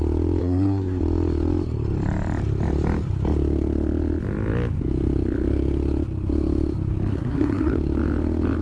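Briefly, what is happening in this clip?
Dirt bike's single-cylinder four-stroke engine running under throttle on a rough trail, its note breaking off briefly several times, with clattering from the bike over the ground.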